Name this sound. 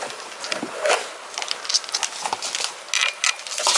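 paws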